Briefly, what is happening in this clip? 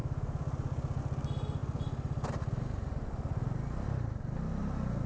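Motorcycle engine running on the move.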